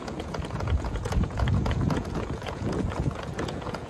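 Footsteps on paving, a quick irregular run of clicks, over a heavy low rumble from the handheld microphone as it is carried along.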